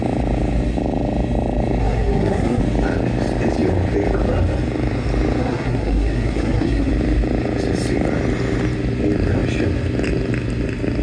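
Young tabby kitten purring steadily as it is stroked.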